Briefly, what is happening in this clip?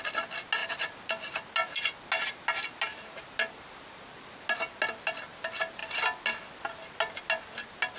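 A utensil tapping and scraping against a metal frying pan as a vegetable omelet is emptied onto a wooden plate: dozens of sharp clicks, each with a short metallic ring.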